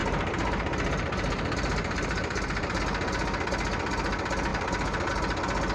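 Eicher 380 tractor's three-cylinder diesel engine running steadily, with a fast, even beat.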